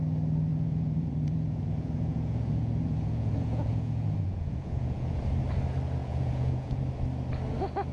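Jet boat engine running steadily, settling to a lower pitch about halfway through.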